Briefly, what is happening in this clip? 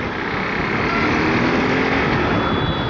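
Motorcycle engine under way with wind noise over the microphone.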